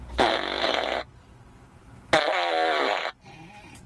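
Remote-controlled Boom Box Blaster fart machine playing recorded fart sounds through its speaker, twice. Each lasts about a second, starting sharply with a pitch that wavers and falls.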